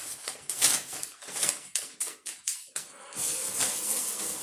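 A white takeout bag rustling and crinkling as it is handled and opened: a quick string of crackles over the first couple of seconds, then a steadier rustle near the end.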